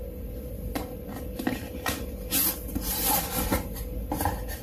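Cardboard packaging handled: an inner box slid out of its outer sleeve, with faint scattered rubs, scrapes and light taps and one brief hissing scrape near the middle.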